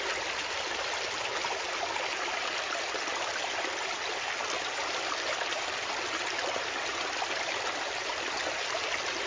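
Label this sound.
hiss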